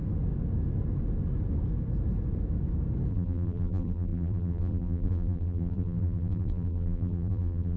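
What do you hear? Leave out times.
Airbus A320-232 cabin noise on the takeoff roll: its IAE V2500 engines running at takeoff thrust and the aircraft rolling down the runway make a loud, steady, heavy low rumble, with a faint steady whine above it.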